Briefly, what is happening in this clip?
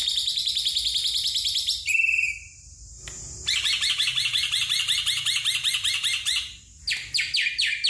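Black-winged myna calling in loud runs of rapid, repeated chattering notes.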